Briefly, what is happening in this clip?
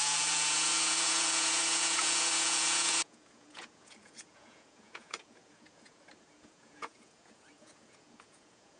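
Table saw cutting plywood in three short runs, with the motor's pitch dipping briefly in each as the blade takes the load.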